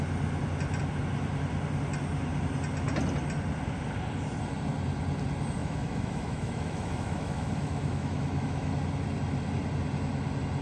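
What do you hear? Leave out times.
2013 Komatsu PC360LC-10 excavator's six-cylinder diesel engine running steadily as the upper structure swings round and the boom is lowered and stretched out.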